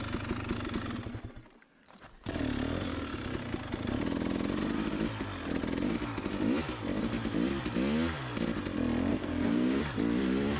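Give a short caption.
300cc two-stroke enduro motorcycle engine revving up and down again and again as it is throttled over rough ground.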